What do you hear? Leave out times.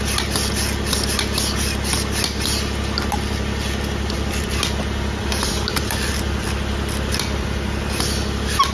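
Bicycle foot pump being worked by foot, inflating a scooter's inner tube.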